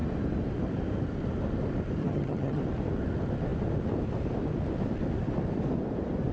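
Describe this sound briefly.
Steady, loud wind rush buffeting the microphone of a camera on a motorcycle travelling at highway speed, with the bike's running and road noise underneath.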